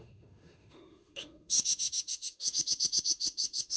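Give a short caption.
Caged flamboyan songbird giving harsh, rapid rattling calls.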